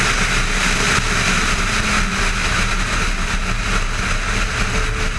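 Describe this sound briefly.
Ferrari F430's V8 at speed on a track, heard under heavy wind rush on a camera mounted outside on the front wing.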